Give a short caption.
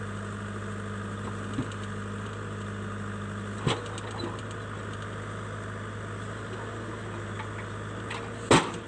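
JCB backhoe loader's diesel engine running steadily while the backhoe digs in rocky ground.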